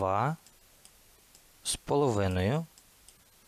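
A man's voice speaking two slow, drawn-out words, with one sharp click just before the second word.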